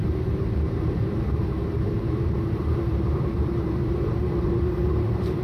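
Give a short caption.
Antique Westinghouse Mini Sidewinder ceiling fan running on a solid-state speed control, a steady motor hum whose pitch creeps slowly upward, over the continuous low rumble of a large space heater.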